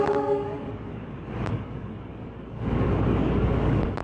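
A train horn's chord sounds and cuts off about a second in, followed by the rumble of an express passenger train passing close by on the rails, with a couple of sharp clacks. The rumble grows louder near the end.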